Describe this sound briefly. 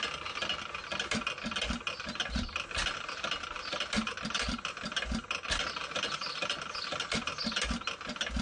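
1898 Barker hot-tube gas engine running, with a busy, uneven clicking and rattling from its moving parts and sharper knocks mixed in.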